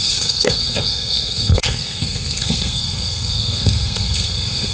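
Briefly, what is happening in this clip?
Insects trilling steadily at a high pitch.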